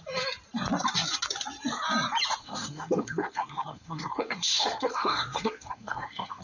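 Chickens clucking and calling, many short, irregular calls from several birds, with one brief sharp high sound about halfway through.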